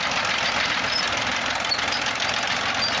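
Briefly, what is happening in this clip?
Caterpillar RD6 crawler tractor's three-cylinder diesel engine running steadily with a fast, even knocking beat as it tows a pull-type grader.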